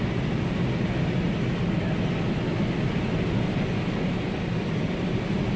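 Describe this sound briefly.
Tour helicopter in flight, its engine and rotors heard from inside the cabin as a loud, steady noise.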